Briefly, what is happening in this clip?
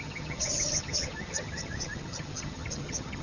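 Insects and birds chirping.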